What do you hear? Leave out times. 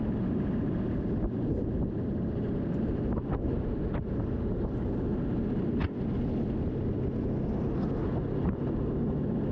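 Citroën car's engine and road noise while driving steadily.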